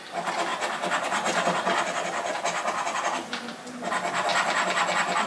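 Scratching the scratch-off coating from a UK scratchcard, in two spells with a short pause between them.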